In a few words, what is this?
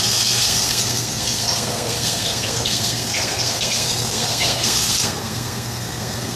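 water tap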